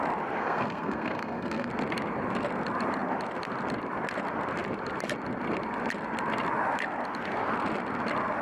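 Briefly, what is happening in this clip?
Riding noise of a bicycle climbing at low speed, picked up by a bike-mounted camera: a steady rough hiss of road and air, broken by frequent sharp clicks and rattles from the bike and the camera mount over the pavement.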